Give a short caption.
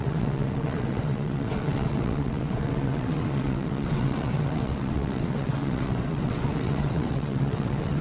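Kintetsu electric commuter train pulling out along the platform.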